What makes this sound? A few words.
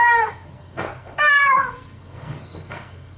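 cat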